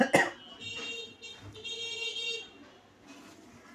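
A person coughing twice in quick succession, followed by a faint voiced sound for a second or two.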